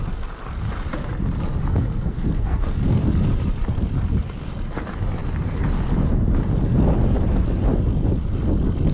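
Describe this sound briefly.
Mountain bike descending a dirt trail at speed: wind rushing over the camera microphone and knobby tyres rolling over packed dirt, with frequent knocks and rattles from the bike over bumps.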